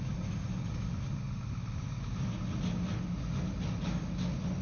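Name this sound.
diesel engine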